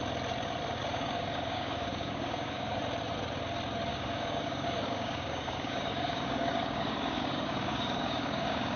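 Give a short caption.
Engine of a homemade portable sawmill (gergaji srekel) running steadily, with a constant whine over a dense mechanical noise.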